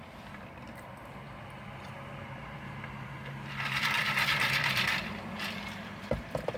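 A drink sucked up through the straw of a plastic tumbler, a hissing sip lasting about a second and a half, followed by a single sharp knock as the cup is set down. A low steady hum runs underneath and stops about five seconds in.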